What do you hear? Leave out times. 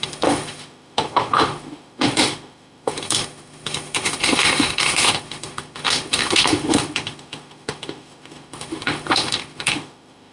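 A plastic-wrapped dishwasher detergent tablet being handled and fitted into a tabletop dishwasher's plastic detergent dispenser: irregular crinkling and clicking of plastic.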